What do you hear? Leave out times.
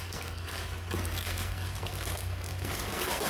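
Plastic clothing bags crinkling and rustling in irregular bursts as they are handled.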